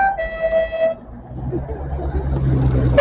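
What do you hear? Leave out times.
Vintage coach horn giving two short toots.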